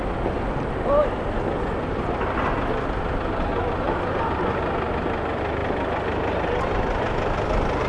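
Low-speed city traffic: a Rolls-Royce Cullinan and a Mercedes Vito van moving off along the street, a steady engine and tyre rumble, with people's voices in the background.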